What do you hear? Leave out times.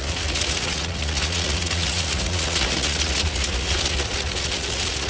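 Heavy rain beating on a car's roof and windshield, heard from inside the cabin, over the low rumble of the car driving on a wet road.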